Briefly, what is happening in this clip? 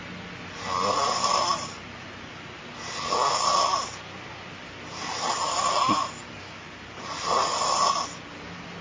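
A young man snoring through his open mouth in a drunken sleep.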